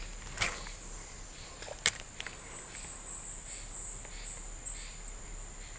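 Insects keep up a steady, high-pitched drone. A few sharp clicks come through it, the loudest about a second and two seconds in.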